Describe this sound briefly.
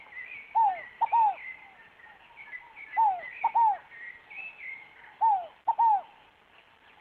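Scaled dove (rolinha fogo-apagou) cooing.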